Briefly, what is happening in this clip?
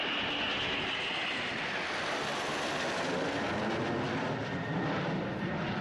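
Three Eurofighter Typhoon fighter jets, each with twin EJ200 turbofans, flying past overhead in formation.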